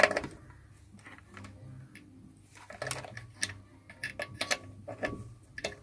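Scattered light clicks and taps, several in quick pairs, over a faint low hum.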